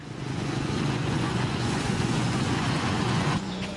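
Street traffic: a motor vehicle engine running close by over road noise, with a wavering low hum. A little before the end the sound drops abruptly to a quieter background with a steady low hum.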